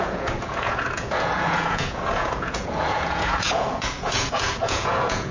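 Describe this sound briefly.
Magnetic balls clicking and clacking as they snap together: many sharp clicks at uneven spacing, some in quick runs.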